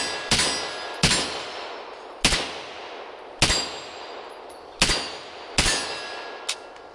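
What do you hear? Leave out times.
Suppressed AR-style .22 rifle shots, each answered by the ring of a struck steel target.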